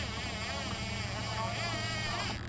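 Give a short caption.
Fishing reel's drag buzzing as a hooked shark runs and strips line. The buzz swings up and down in pitch in quick waves.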